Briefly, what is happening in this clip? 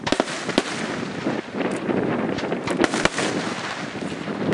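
Aerial firework shells bursting in a display.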